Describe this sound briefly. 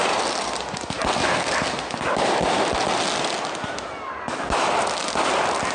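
Fireworks going off in quick succession.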